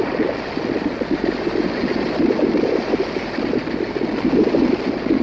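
Helicopter noise heard from on board: a loud, steady engine and rotor drone with wind rushing over the microphone.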